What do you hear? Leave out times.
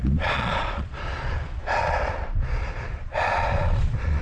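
A man panting hard, about a dozen quick, heavy breaths in and out at an even pace, out of breath from scrambling up a steep mountain pass. A low wind rumble on the microphone runs beneath.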